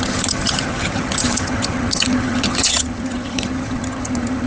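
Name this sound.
paper label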